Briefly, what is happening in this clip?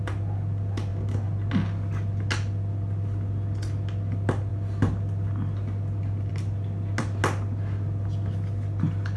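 Small plastic building bricks clicking and tapping as they are picked up, set down on a hard tabletop and pressed together, in irregular single clicks. A steady low hum runs underneath.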